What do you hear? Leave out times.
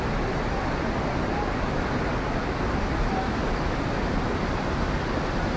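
Iguazu Falls: the steady, loud rush of a huge volume of water falling and churning, unbroken throughout.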